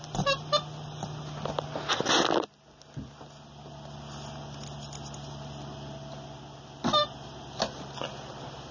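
A capuchin monkey handling a plasma ball on a shelf: scattered clicks and knocks, a few short squeaks, and a louder rustling scrape about two and a half seconds in that cuts off suddenly, followed by a low steady hum.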